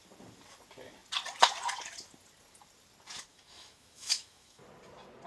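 A small fish dropped back into the water of an ice-fishing hole, with a sharp splash about one and a half seconds in, followed by a couple of short, small water sounds.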